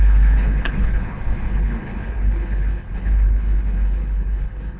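A low rumble that swells and fades, with a faint click about a second in.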